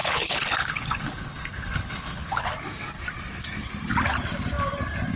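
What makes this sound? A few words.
water splashing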